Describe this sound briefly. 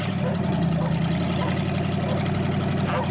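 Engines running and being revved in a string of short clips, their pitch swinging up and down several times.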